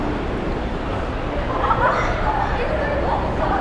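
Open-air background ambience with faint, distant voices of people talking, over a low steady rumble.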